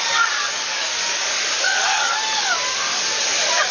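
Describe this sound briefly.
A man-made flash flood: a torrent of water rushes down the set and splashes against the ride vehicle's windows in a loud, steady rush.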